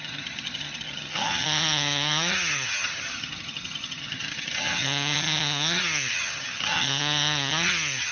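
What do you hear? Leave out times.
Stihl two-stroke chainsaw making a series of short cuts through firewood limbs. Each cut is a rise and fall in engine pitch, and the saw drops back to idle between cuts.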